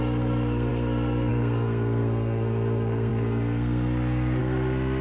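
Yamaha R15 V3's single-cylinder engine held at high revs during a burnout, the rear tyre spinning in place and smoking. The revs sag a little about one and a half seconds in and climb back up near the end.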